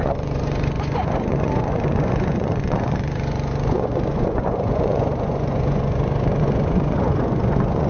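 A small boat's motor running at a steady speed with a constant low hum, along with the rush of water from the wake along the hull.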